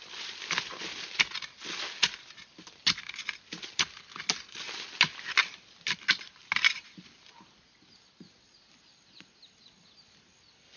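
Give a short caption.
Long-handled, metal-tipped digging tool striking and scraping into loose forest soil among tree roots, with dirt crunching and falling, in quick runs of blows.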